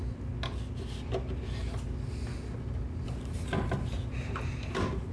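Screws being turned in by hand with a Phillips screwdriver to fasten the PC board panel onto a garage door opener: light rubbing and scraping, with a sharp click about three and a half seconds in and another about four and a half seconds in.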